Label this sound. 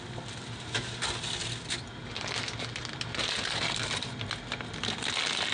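crinkling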